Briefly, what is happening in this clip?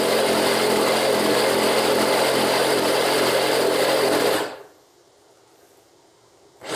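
Makita reciprocating saw cutting a curve through a thick wooden slab.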